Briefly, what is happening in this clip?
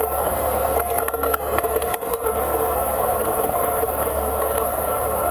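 Battle tank's engine running steadily, heard through a camera mounted on the tank's turret.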